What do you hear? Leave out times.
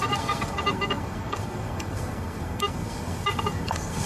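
Metal detector giving a quick run of short, high beeping target tones as its coil sweeps over a freshly dug hole.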